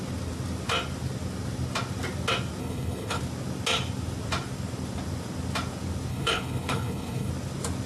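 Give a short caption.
Logs burning in a closed wood-burning stove.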